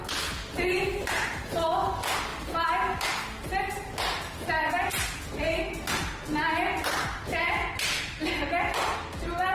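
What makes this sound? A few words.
clapping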